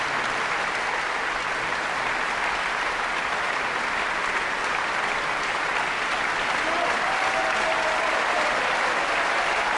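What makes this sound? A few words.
audience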